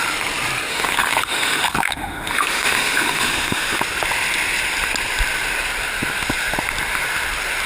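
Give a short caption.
Waterfall water rushing steadily close to the camera.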